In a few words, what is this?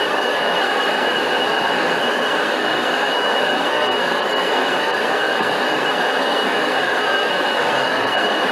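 torch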